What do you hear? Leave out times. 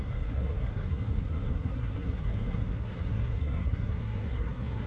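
Case IH Axial-Flow 9010 combine harvester threshing wheat: its diesel engine and threshing machinery run steadily under load, with a low rumble and a steady whine.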